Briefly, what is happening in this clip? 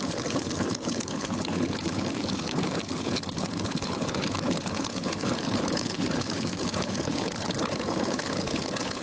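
Hard plastic wheels of a child's ride-on push car rolling over a concrete sidewalk: a loud, steady rolling rumble with fine rattling.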